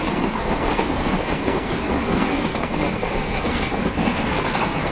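Indian Railways express passenger train running slowly, heard from inside a coach: a steady rumble and rattle of the wheels on the track.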